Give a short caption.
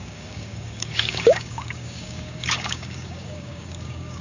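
Water splashing and sloshing as a fine monofilament gill net holding small fish is worked by hand in shallow muddy water.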